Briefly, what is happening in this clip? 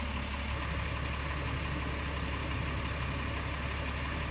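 An engine idling steadily: a constant low drone.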